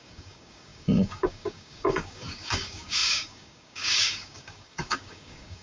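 Handling noise from a Jetway barebones mini PC being assembled: scattered clicks and knocks of its metal chassis and the 2.5-inch hard drive on its rails, with a few short hissing rubs.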